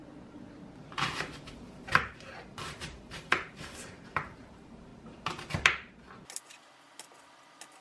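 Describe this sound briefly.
A kitchen knife cutting an apple on a wooden cutting board.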